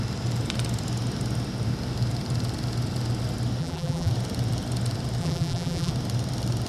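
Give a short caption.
Speedboat engine running steadily under way, a continuous low drone that holds the same pitch and level throughout.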